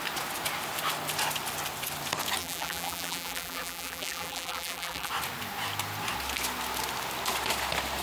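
Irregular sharp taps and knocks of a Labrador dribbling a soccer ball with its nose and paws, with one louder knock about two seconds in.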